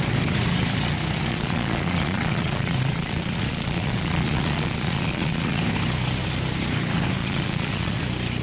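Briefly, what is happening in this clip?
Boat engine running steadily at speed, a constant low hum, mixed with water rushing past the hull through river rapids.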